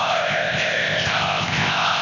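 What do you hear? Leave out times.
A basketball being dribbled on a hardwood court under steady arena crowd noise, with short squeaks from players' shoes.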